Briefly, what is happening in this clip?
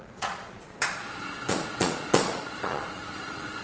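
Espresso-making at the machine: a run of sharp metal knocks as the portafilter is knocked and tapped.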